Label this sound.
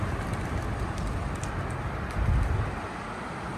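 outdoor ambience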